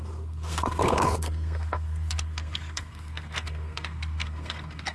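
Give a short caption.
Hand ratchet clicking in quick runs as it tightens the clamp bolt on a semi truck's air brake chamber, mixed with metal rubbing and scraping.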